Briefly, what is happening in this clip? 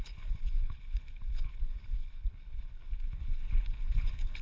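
Mountain bike riding fast down a leafy dirt singletrack: a steady low rumble of the tyres and wind buffeting the microphone, with scattered clicks and rattles from the bike over bumps.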